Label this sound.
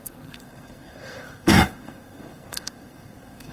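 cough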